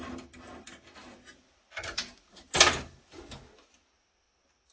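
Sheet-metal chassis and circuit board of a network switch fabric module being handled and shifted on a table. Scraping and rattling for about a second and a half, then a few knocks, the loudest about three seconds in.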